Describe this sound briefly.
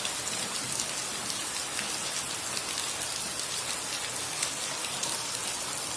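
Heavy rain falling on a concrete yard: a steady hiss with scattered drop splashes.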